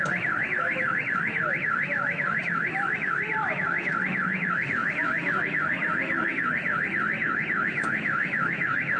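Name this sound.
car alarm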